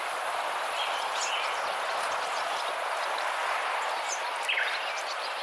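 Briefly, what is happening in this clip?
Shallow stream water running steadily over stones, with short songbird chirps over it.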